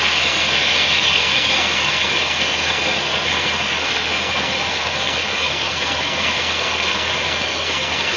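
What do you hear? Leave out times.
Band sawmill running, its blade cutting lengthwise through a large trembesi (rain tree) log. A steady low machine hum sits under the hiss of the cut.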